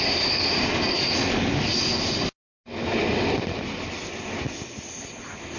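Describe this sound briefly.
Electric suburban train running at speed, heard from inside a carriage: a steady rumble and rattle of wheels on the track.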